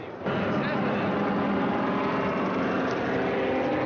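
Piston engines and propellers of a formation of vintage propeller aircraft, low-wing trainers and biplanes together, passing overhead. The sound comes in suddenly and loud about half a second in, then holds as a steady drone of several engines at once.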